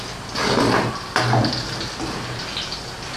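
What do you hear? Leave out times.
Chicken skin, chicken fat and garlic sizzling in hot oil in a wok while a metal ladle stirs them, as garlic is fried into rendered chicken fat to make chicken oil. The sizzle swells and fades with the stirring, with a few sharp clicks of the ladle against the wok.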